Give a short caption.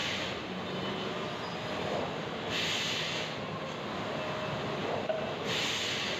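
Timber-processing machinery and conveyor line running steadily in a factory hall.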